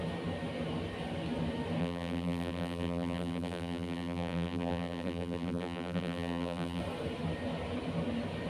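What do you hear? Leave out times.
Cremation furnace burner and blower running steadily, a constant low hum and rush of air and flame.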